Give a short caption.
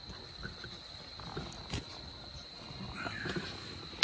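Crickets trilling steadily in a high, continuous tone, with a few sharp snaps from a wood fire crackling.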